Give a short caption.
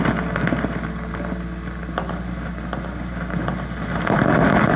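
Free-improvised guitar and drums.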